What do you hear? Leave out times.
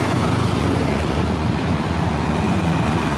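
Old hot rod engines running as open roadsters and a coupe drive slowly past, a steady low rumble with road noise.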